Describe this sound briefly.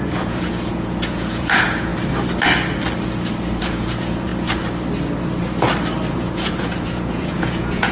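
Rolling pin rolling out a round of dough on a cutting board: a soft rolling rub broken by a few sharp knocks of the pin against the board.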